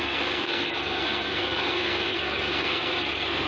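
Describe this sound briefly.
Belarus 510 tractor's diesel engine running steadily under load as it pulls a double disc harrow through the soil.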